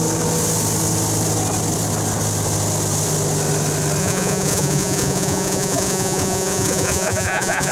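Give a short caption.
Motorboat engine running steadily at towing speed, its pitch shifting slightly a couple of times, over the rush of wind and water spray from the wake.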